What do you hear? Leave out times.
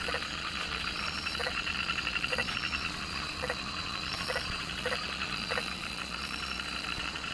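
Night chorus of frogs and insects: a steady, rapidly pulsing trill.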